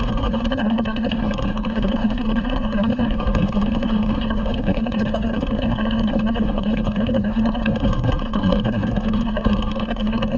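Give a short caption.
7¼ inch gauge miniature locomotive running along the track, its motor giving a steady, unchanging drone.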